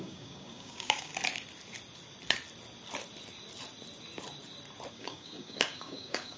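Close-up eating sounds: biting into and chewing a piece of fried meat, with crunchy bites and sharp wet mouth clicks and smacks at irregular intervals, the loudest about a second in and near the end.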